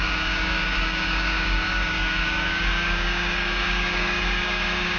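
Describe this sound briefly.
Rotax engine and propeller of a powered parachute running steadily in flight.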